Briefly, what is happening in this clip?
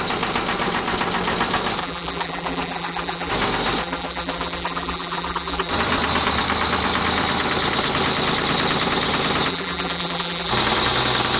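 Nissan 300ZX (Z32) 3.0-litre V6 settling into a steady idle just after being started, with a rapid, even knocking from inside the engine. The knock is bad enough that the engine is due for a full rebuild.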